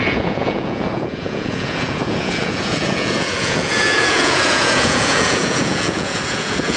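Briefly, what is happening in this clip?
Turbofan engines of an Embraer E-Jet regional airliner on landing approach, passing low overhead.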